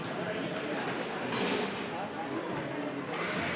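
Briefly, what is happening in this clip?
Ice hockey rink ambience in an echoing arena.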